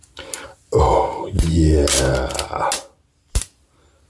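Clear plastic protective film being peeled off a handheld remote control, with sharp crackles and a few clicks. A man's voice murmurs low for about two seconds in the middle.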